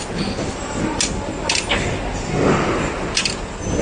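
A few light metallic clicks and taps as a steel ruler and fingers touch the stainless steel folding plates of a mask machine. There are three sharp clicks, the loudest a little over a second in.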